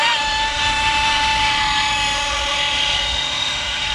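Small electric RC boat's motor whining at a steady high pitch as the boat runs across the water. The pitch wobbles briefly at the start, then holds level.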